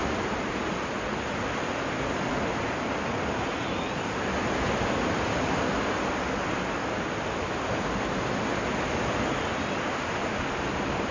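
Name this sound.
waves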